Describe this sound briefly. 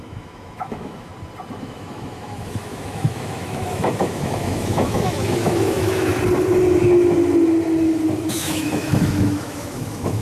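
Meitetsu 6500 series electric train running in beside the platform, its wheels clacking over the rail joints and growing louder as it nears.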